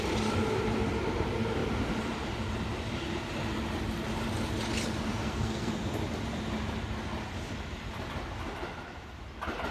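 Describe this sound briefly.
Tobu 9000 series electric train (set 9101F) pulling away from a station: the traction motor whine climbs steadily in pitch as it gathers speed, with a few clacks of wheels over rail joints.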